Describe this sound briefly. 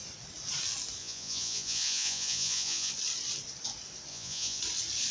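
Dry palm fronds and leaf litter rustling and crackling in uneven bursts as they are pushed aside and trodden.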